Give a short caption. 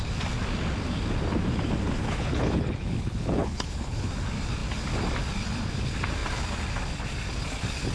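Mountain bike running down a dirt forest trail: wind rushing over the helmet-mounted microphone, with tyre rumble and a few brief knocks as the bike rattles over bumps.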